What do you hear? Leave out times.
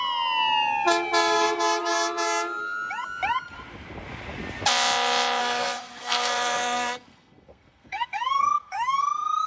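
Fire engines' air horns and sirens: several long air horn blasts, each a steady chord, alternating with sirens sliding up and down in pitch, with abrupt cuts from one engine to the next.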